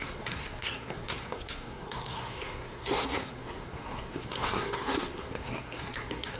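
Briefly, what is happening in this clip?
Close-up eating sounds: chewing a mouthful of noodles and shrimp, with many small wet clicks and smacks.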